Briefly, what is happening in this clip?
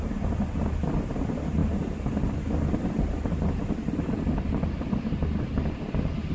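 Distant fireworks bursting.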